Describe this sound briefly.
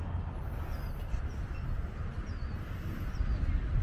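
Outdoor ambience.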